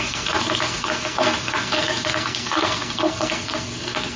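Hot oil in a small pot sizzling with quick, irregular crackles as breaded chicken skewers are lifted out at the end of deep-frying.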